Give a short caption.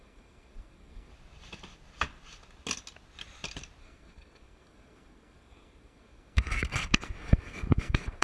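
Hands handling gear in an orange hard-shell medical case holding an oxygen kit: scattered clicks, knocks and scrapes of plastic and metal.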